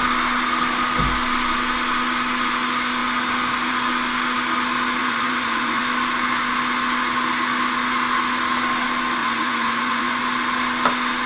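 A steady electrical hum with faint hiss, and a single faint click near the end.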